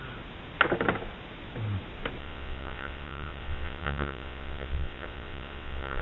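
Two red deer stags sparring with locked antlers: irregular clicks and knocks of antler against antler, a cluster of them about a second in and more scattered through to the end.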